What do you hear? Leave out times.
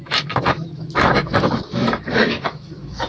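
A rusty steel hand pruner being taken apart by hand: irregular clinks and knocks as its metal halves are handled and set down on a wooden table.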